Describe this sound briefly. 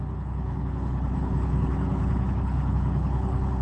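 Caterpillar M318C wheeled excavator's diesel engine running steadily with its hydraulics working as the boom is lowered to set the bucket down.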